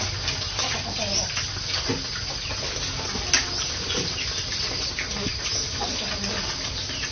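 Young pigs eating feed from a concrete trough: scattered chewing and snout clicks, with a couple of sharper knocks, over a steady low hum. Chickens cluck faintly.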